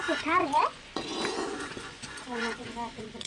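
Metal spatula scraping and clinking against a steel kadhai and plate as fried boiled eggs are lifted out of the oil, with a sharp click about a second in. Voices are heard in the background.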